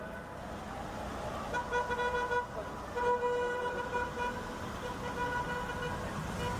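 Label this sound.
car horn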